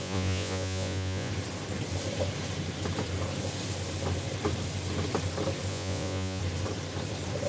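Food frying in a pan with a steady sizzling hiss, and a utensil clicking and scraping against the pan as it is stirred, over a constant low hum.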